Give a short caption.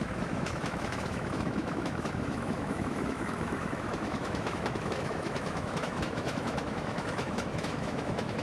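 Class 37 diesel locomotive's English Electric V12 engine working hard at the head of a train, heard from an open coach window with wind rushing past and the clickety-clack of wheels over rail joints.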